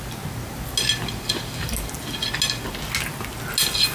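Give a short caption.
Fingers with long nails picking through saucy stewed beef on the bone on a ceramic plate: scattered soft clicks and wet squishing.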